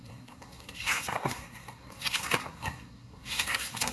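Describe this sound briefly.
Paper pages of a hardcover book being flipped by hand: faint rustling and page flicks in about four short spells.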